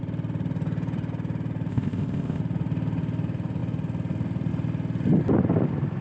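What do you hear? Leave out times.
Motorbike engine running steadily while riding along a road.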